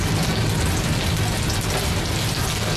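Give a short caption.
Egg-battered jeon (perilla-leaf pancakes and skewers) frying in oil on a nonstick electric griddle: a steady sizzle with fine crackles.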